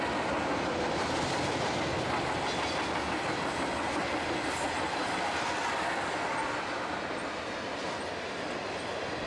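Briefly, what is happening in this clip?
Freight train cars rolling past, a steady, continuous noise of steel wheels running over the rails.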